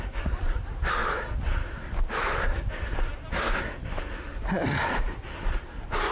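A runner's heavy, rhythmic breathing, a hard breath about every second and a quarter, over a steady low rumble.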